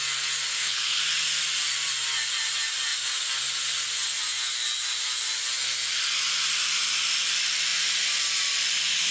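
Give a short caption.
Electric angle grinder running continuously against a steel dump truck body, grinding paint off the metal; its whine sags in pitch each time it is pressed in and recovers as the pressure eases.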